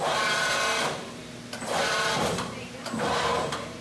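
RAS Turbo Bend Plus sheet-metal folding machine's motorized drives whirring in three short runs of under a second each, separated by brief pauses, as the machine's beams move through a cycle.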